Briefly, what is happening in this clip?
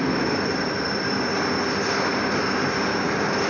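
Steel decking roll forming machine running.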